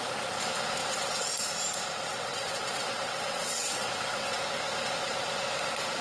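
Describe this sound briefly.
Tractor engine running steadily while it powers the forwarder's hydraulic log-loader crane.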